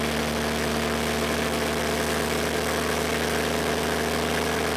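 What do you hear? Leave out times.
DAF XF 480 truck's six-cylinder diesel on an open, unsilenced exhaust, idling.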